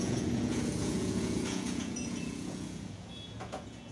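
A motor vehicle's engine running, fading away after about three seconds, with a couple of light clicks near the end.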